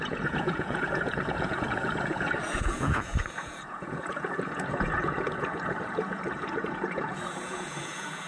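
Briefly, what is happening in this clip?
Scuba diver breathing through a regulator underwater, heard through the camera housing.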